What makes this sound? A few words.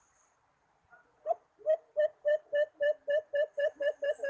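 animal call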